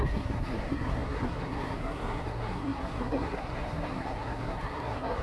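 Indian Railways ICF passenger coach running fast on the track: steady rumble and clatter of wheels and bogies over the rails, heard through the open coach door. The sound is a little louder for about the first half-second, then holds level.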